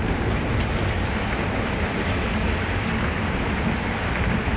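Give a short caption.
Steady hiss of heavy rain and rushing floodwater, with cars driving through the deep water on the road.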